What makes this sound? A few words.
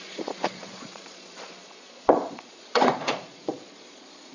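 frying pan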